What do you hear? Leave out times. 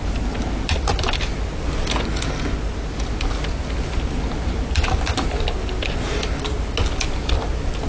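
Typing on a computer keyboard.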